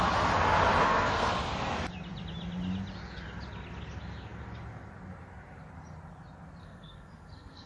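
A car passing, its noise swelling and then cutting off suddenly about one and a half seconds in. After that, birds chirp in short scattered calls over quiet outdoor background.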